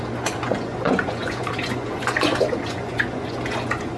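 Wooden spoon stirring a thick milk-and-coconut mixture in an enamel pot: soft liquid sloshing and scraping, with a few louder scrapes or knocks about a second in and a little after two seconds. A low steady hum runs underneath.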